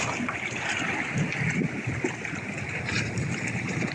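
Small sea waves lapping and splashing against shoreline rocks in a steady wash, with irregular low bumps of wind on the microphone.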